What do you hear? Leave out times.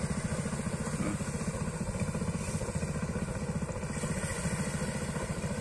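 Rice threshing machine running steadily, its small engine droning throughout.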